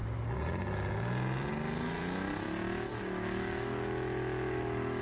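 Heavy diesel engine revving up, its pitch climbing for about three seconds and then holding steady at high revs.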